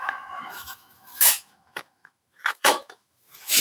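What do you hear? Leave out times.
Irregular clicks, knocks and rubbing of hard plastic parts being handled and set down on a table, as the black plastic housing pieces of a portable air compressor are taken apart.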